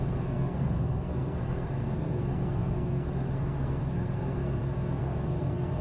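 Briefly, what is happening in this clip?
Steady low hum of ship's engine-room machinery heard inside the main engine crankcase.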